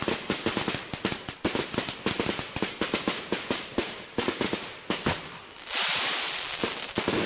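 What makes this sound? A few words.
fireworks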